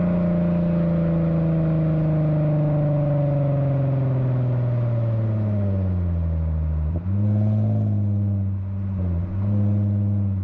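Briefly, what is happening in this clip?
Lexus IS350's 3.5-litre V6 through an HKS Hi Power catback exhaust and Invidia midpipe, heard right at the muffler tip while driving.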